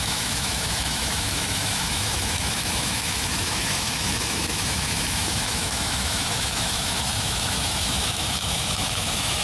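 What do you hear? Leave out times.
Chicken pieces sizzling steadily in a frying pan over a canister gas camping stove, with a few small pops.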